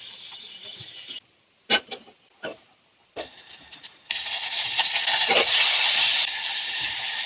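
Cockscomb frying in hot oil in a small pan: the oil sizzles and spatters loudly from about halfway through, with one sharp knock at the loudest part, then keeps sizzling more softly. Before that, only a faint hiss and a few clicks.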